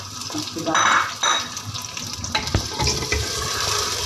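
Chicken pieces frying in hot oil with onion in a clay handi: a steady sizzle with two louder sizzling surges about half a second in. From the middle on, a wooden spatula stirs the pieces, with a few sharp knocks against the clay pot.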